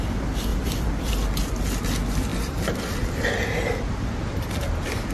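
Chef's knife slicing through a seared tomahawk steak on a wooden cutting board: a series of short, soft scraping strokes as the blade saws through the charred crust, over a low steady background rumble.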